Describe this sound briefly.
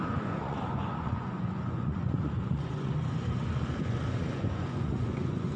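Road traffic on a busy city street: vehicle engines running steadily as they pass, with a vehicle horn sounding.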